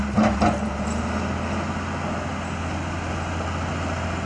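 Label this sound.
reversing alarm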